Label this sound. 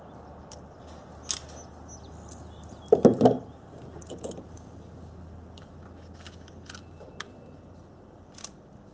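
pistol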